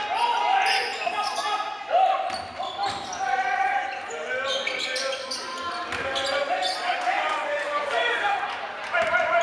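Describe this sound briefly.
Basketball bouncing on a hardwood gym floor during a game, with indistinct voices of players and spectators echoing in the large hall.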